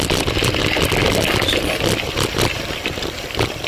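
Road bike riding noise: a low rumble with irregular clicks and rattles from the bike, growing sparser and quieter toward the end.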